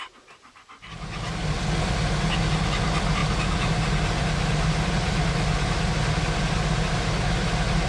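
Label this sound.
dog panting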